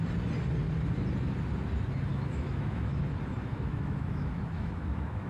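Freight train behind an electric locomotive running along the tracks and moving away, a steady low rumble that eases slightly toward the end.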